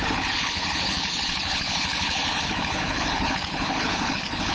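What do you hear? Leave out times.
Single-cylinder diesel engine running steadily, driving a homemade table circular saw that is ripping a waru (sea hibiscus) log lengthwise into boards, the blade's cutting noise over the engine.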